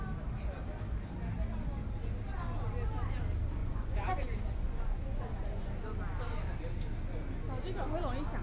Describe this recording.
Walking in the district, Many young people shopping district